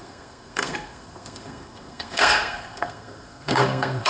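Knocks from hands and tools working the EBCM module loose in a Corvette engine bay: a light knock about a second in, then one much louder, sharp knock about two and a half seconds in. A short low grunt and a click follow near the end.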